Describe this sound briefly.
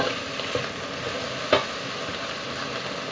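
Sliced okra stir-frying in a wok: a steady sizzle with the metal spatula scraping and clicking against the pan as it is stirred.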